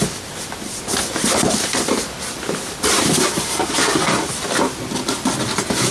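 Cardboard subscription box being opened and its packaging and contents handled: irregular rustling with light knocks.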